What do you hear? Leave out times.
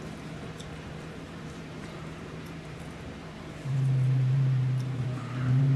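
Fork tapping and scraping against a clamshell takeout container while eating, a few faint clicks over a steady low hum.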